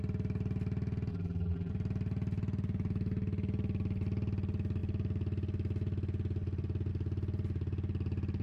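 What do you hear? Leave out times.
Icebear Champion 125cc single-cylinder four-stroke mini bike idling steadily through its aftermarket My Trail Buddy exhaust.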